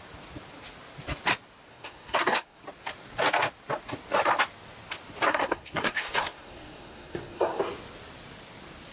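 Handling noise from twine, scissors and small terracotta ornaments on a wooden tray: a string of short clicks, snips and scrapes that stops before the end.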